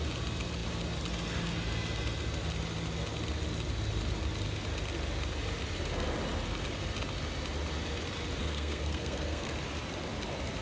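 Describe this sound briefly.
Flux-cored arc welding at about 24 volts and 200 amps: the arc crackles and hisses steadily throughout a vertical weave, over a low steady rumble.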